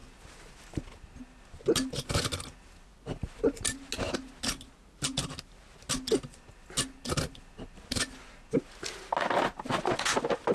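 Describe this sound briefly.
Ratcheting ring spanner clicking as it is swung back and forth, turning a stud at the cylinder base of a two-stroke moped engine crankcase.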